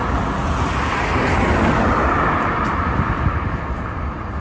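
A car driving along a city street, its road and engine noise heard from inside. The noise swells about two seconds in and then eases off.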